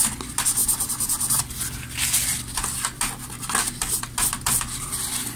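Paper towel scrubbing quickly back and forth on the bottom cover of a Dell Latitude E6400 laptop, cleaning old glue residue from where a rubber foot sat. The strokes come thick at first, then thin out and stop.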